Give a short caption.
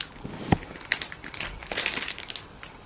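Clear plastic bakery bag crinkling in short, scattered bursts as it is handled.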